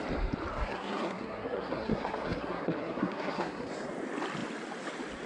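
Stream water rushing and splashing through and over a beaver dam of sticks, a steady rush with scattered small clicks and snaps.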